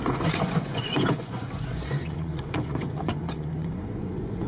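Cabin sound of an off-road SUV crawling over a rough forest dirt track: a low, steady engine hum with a series of knocks and rattles as the body and suspension take the bumps, most of them in the first second and a half.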